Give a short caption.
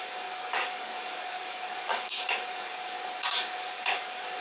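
Spoon clinking and tapping against a glass and a jar.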